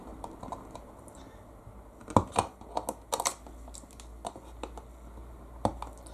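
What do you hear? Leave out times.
Small clicks and taps of fingers and fingernails handling a plastic mounting plate and double-sided foam tape, scattered and irregular.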